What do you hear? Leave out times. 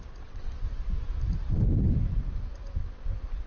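A few faint computer mouse clicks.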